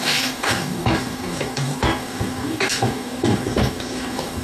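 Light clicks and knocks of a screwdriver and hands working at the motor mounting on the metal chassis of a Dual 1225 turntable, about half a dozen spread irregularly, over a faint steady hum.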